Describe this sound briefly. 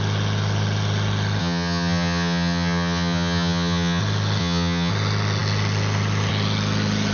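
Tractor engine running steadily under load, driving a grinder-mixer as it grinds shelled corn: a steady low hum with the rushing hiss of the grinding on top.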